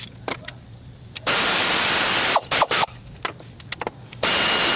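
Pneumatic tool running in two bursts of about a second each, an even hiss with a faint steady whine, with a few light metal clicks between.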